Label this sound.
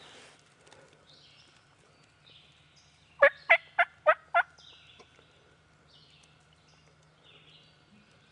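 turkey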